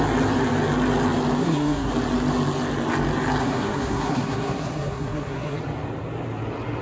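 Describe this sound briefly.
A pack of asphalt modified race cars' V8 engines running at racing speed around the oval.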